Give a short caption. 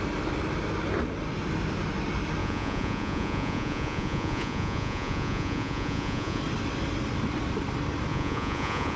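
Diesel engines of several hydraulic excavators running steadily under working load, a continuous loud engine noise with no breaks.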